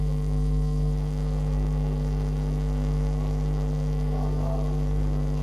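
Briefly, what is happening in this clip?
Steady low electrical mains hum with a stack of unchanging overtones.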